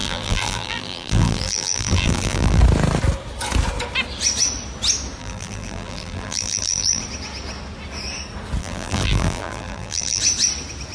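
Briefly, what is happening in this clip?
Caged zebra finches chirping in quick runs of short, high, nasal notes. Several louder dull bumps come in among them.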